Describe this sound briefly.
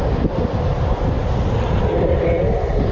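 Wind rushing over a fast-moving microphone over a steady low rumble of wheels rolling on asphalt during a downhill longboard run.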